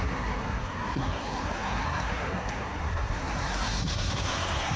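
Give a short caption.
Road traffic on a busy street.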